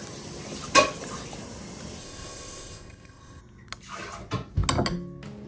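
A metal spoon stirring a thick sour-cream and cottage-cheese dip in a glass bowl, knocking and scraping against the glass: one sharp clink about half a second in, then several clinks and scrapes near the end.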